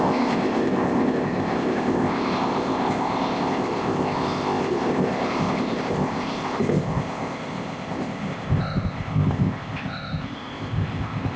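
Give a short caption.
Mostly empty container flat wagons of a freight train rolling past at speed: a steady rumble and rattle of steel wheels on rail.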